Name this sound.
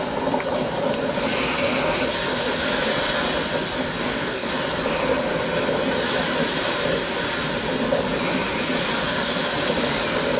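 waves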